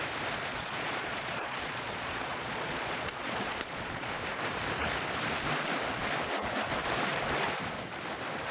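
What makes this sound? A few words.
water outflow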